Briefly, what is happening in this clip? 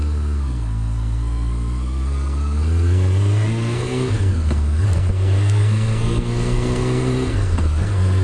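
Honda CB400 Super Four's inline-four engine under way, running at a steady pitch.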